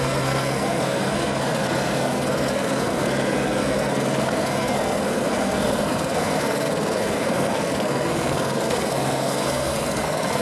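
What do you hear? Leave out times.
Eurocopter AS355 Twin Squirrel twin-turbine helicopter hovering and setting down.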